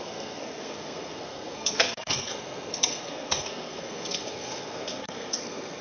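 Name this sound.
computer mouse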